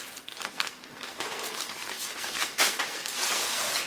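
Plastic clothing packaging crinkling and rustling as a garment is handled and pulled out of it, in a quick run of crackles that gets loudest and densest near the end.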